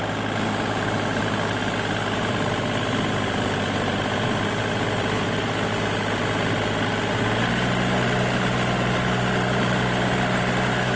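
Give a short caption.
Kubota compact tractor's diesel engine running steadily while pulling a rotary tiller through a flooded rice paddy.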